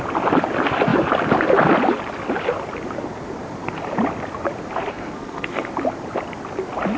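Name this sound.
fish splashing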